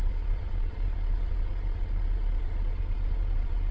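2016 Honda CR-V's engine idling steadily, a low, even hum heard from inside the cabin.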